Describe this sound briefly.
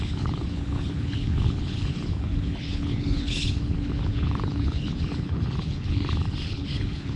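Small birds chirping on and off, with short high calls scattered throughout, over a steady low outdoor rumble and a faint constant hum.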